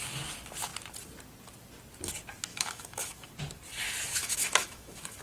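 Paper rustling and soft handling clicks as cardstock postcards and tags are shuffled and a page of a handmade paper journal is turned. The rustling comes in two spells, at the start and again about three and a half to four and a half seconds in.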